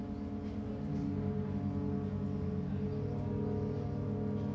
Leigthon, Valparaíso, Chile - distant ship horns
distant ship horns
Región de Valparaíso, Chile